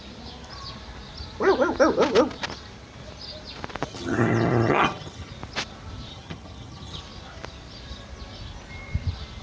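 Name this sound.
dog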